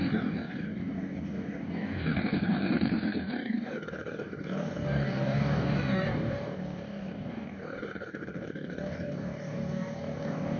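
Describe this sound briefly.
Nile crocodile bellowing.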